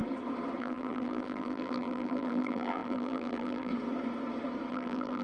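Boat engine running steadily under way, a constant low drone with water noise.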